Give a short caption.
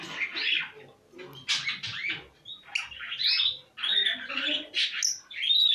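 Fischer's lovebirds chattering.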